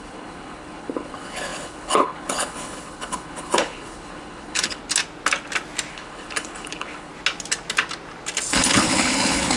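RCA Victor automatic record changer cycling: a run of mechanical clicks and knocks, two of them louder, as the record drops onto the platter and the tonearm swings over. Near the end the stylus sets down and the steady surface hiss of the record's lead-in groove begins.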